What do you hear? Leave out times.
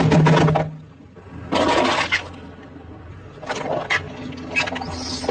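A car tyre crushing plastic toys, packaging and a foil tray.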